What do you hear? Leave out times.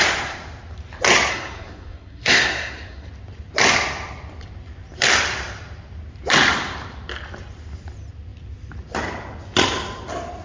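Badminton racket strings hitting a shuttlecock again and again, each sharp hit echoing in a large hall.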